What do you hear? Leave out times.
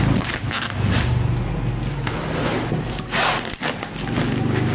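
Black bubble-wrap plastic packaging being handled and torn open, crinkling and ripping in several short bursts.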